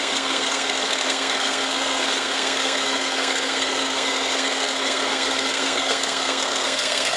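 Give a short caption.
Milling machine running an end mill through a block of plastic, a steady cutting noise with no pauses.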